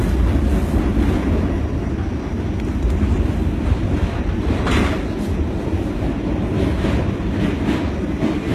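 Subway train running, heard from inside the car: a steady low rumble, with brief higher rattling noises about five seconds in and again near the end.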